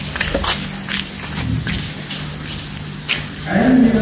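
Distant chanted dawn call to prayer from a mosque loudspeaker: a pause between phrases with a low hum and a few faint clicks, then a new phrase sets in with a rising voice near the end.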